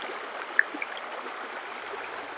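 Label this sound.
stream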